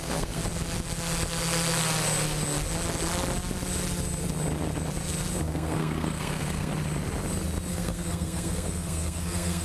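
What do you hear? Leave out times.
Quadcopter's electric motors and propellers running with a steady buzzing hum, picked up by the GoPro mounted on the craft.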